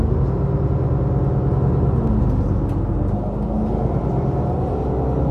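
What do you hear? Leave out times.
Iveco Urbanway city bus heard from inside the passenger cabin: a steady low engine and drivetrain rumble with whining tones that slowly rise and fall in pitch.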